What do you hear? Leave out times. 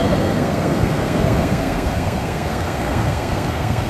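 Ocean surf breaking and washing up a sandy beach.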